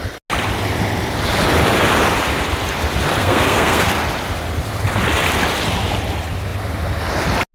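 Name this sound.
ocean waves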